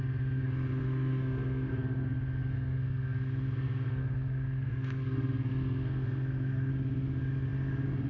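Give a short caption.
Snowmobile engine running at a steady cruising speed, a loud, even drone heard from on the moving sled.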